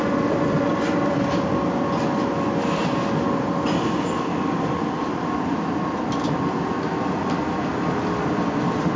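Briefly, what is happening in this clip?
Tama Monorail car running along its elevated guideway, heard from the cab: a steady running rumble of its rubber tyres on the concrete beam, with steady whining tones and a few short clicks.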